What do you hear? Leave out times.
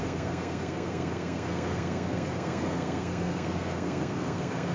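DHC-3 Turbine Otter's GE H80 turboprop engine and propeller running steadily in flight, heard from inside the cockpit as a loud, even low drone.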